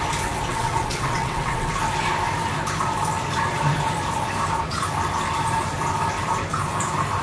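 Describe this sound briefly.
A hairless cat peeing into a toilet bowl: a steady trickle of urine into the water, running without a break.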